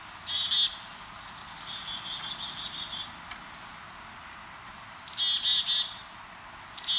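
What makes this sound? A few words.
songbird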